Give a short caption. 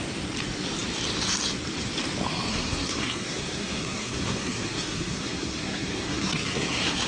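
Steady rushing noise, mostly wind on the camera microphone, with a few short clicks and scrapes from gloved hands handling a fishing magnet covered in mud and metal scrap.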